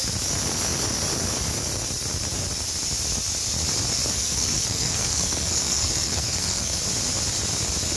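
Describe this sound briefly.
Aluminium pressure cooker on a gas stove letting out its whistle.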